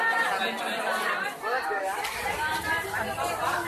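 Several young people chattering and talking over one another, with a low rumble coming in about halfway through.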